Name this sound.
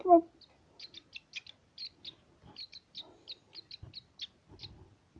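house martin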